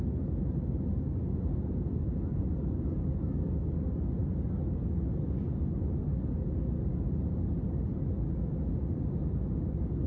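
Steady cabin noise of an airliner in the climb after takeoff, heard from a window seat over the wing: the jet engines and the rush of air over the fuselage blend into a dense, even low rumble with no changes.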